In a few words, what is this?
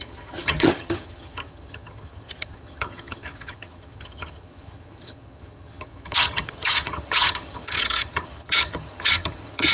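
ratchet wrench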